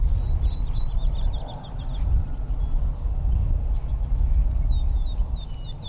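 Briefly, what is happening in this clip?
A small songbird singing several long phrases of rapid, high trilled notes, with a short steady whistle in between, over a loud low rumble.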